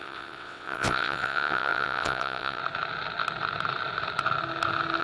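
Car driving through heavy rain with a steady rush of tyre and water noise. A loud thump about a second in as spray hits the windshield, then scattered sharp ticks.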